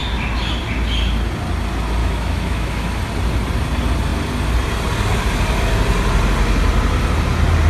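Low steady rumble of road traffic, growing louder toward the end as a vehicle passes.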